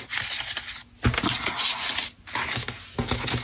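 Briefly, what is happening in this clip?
Cardstock and patterned paper pieces handled and slid about on a cutting mat.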